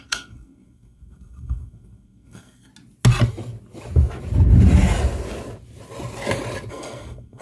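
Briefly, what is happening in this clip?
Hands handling a plastic model airliner and its display stand: irregular rubbing and scraping of plastic.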